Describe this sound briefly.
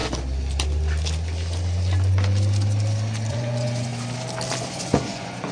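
Mortar being worked onto a concrete-block wall.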